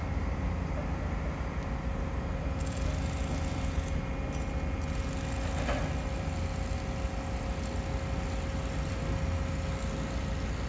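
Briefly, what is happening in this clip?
Hydraulic pile cropper and the machine powering it running under load: a low rumble with a steady whine that wavers up and down in pitch as the four rams squeeze a 630 mm concrete pile.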